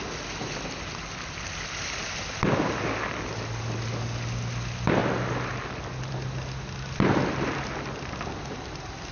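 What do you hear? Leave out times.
Aerial fireworks shells bursting.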